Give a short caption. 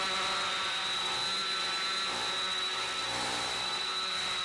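X550AIOP quadcopter's electric motors and propellers running in flight, a steady high whine whose pitch wavers slightly with throttle, over a loud hiss from the analog FPV video downlink's audio.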